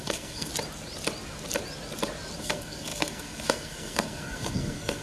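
A parade marching in step: sharp, even strikes about twice a second over a low background hum.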